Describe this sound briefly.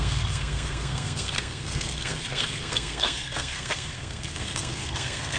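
Water from a handheld shower sprayer trickling and splashing over wet hair into a plastic shampoo basin.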